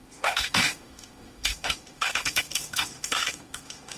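Typing on a computer keyboard: quick runs of keystrokes with short pauses between them, the loudest pair just under a second in.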